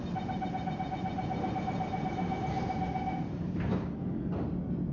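Singapore MRT train's door-closing warning: a rapid beeping tone for about three seconds, then the sliding doors knock shut just before four seconds in, over the steady hum of the stationary train.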